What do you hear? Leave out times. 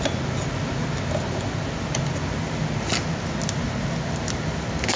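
Scattered clicks and knocks from a bare electric fan motor being handled on a workbench: its metal housing and plastic wiring block tapping and rattling.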